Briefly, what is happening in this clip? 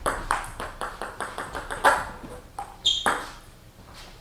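Table tennis ball clicking off rackets and bouncing on the table.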